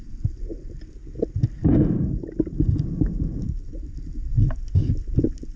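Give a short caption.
Muffled underwater knocks and thumps, recorded through a camera's waterproof housing, as a spearfisher handles a speared fish and the spear line.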